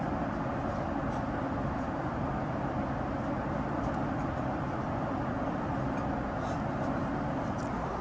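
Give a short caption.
Steady in-flight cabin noise of a Boeing 777 heard from inside the cabin.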